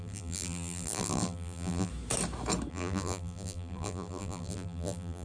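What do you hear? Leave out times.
Irregular light clicks and taps of small metal model-locomotive parts being handled and worked apart by hand.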